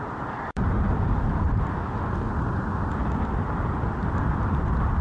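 Steady outdoor background noise: a low rumble with a hiss over it. It drops out abruptly for an instant about half a second in, and the rumble is louder afterwards.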